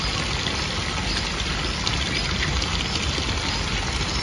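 A thin stream of water from a stone fountain spout pouring steadily into a pool.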